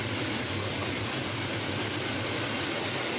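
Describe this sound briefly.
Freight train of four-axle cement silo wagons rolling past: a steady, loud rumble with wheel clatter.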